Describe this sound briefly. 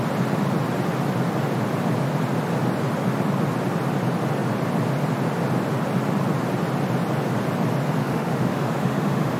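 Steady mix of brown noise and white noise: a deep, even rush with a fainter hiss on top, unchanging.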